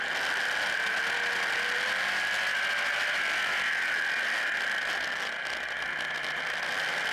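Modified race car's engine running hard at racing speed, heard from on board the car. The level dips briefly about five and a half seconds in, then comes back up.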